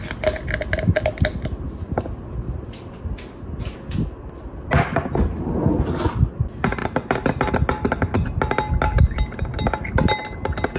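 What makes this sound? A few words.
ice in glass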